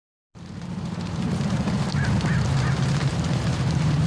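Outdoor ambience fading in after about half a second of silence: a low steady hum under faint background noise.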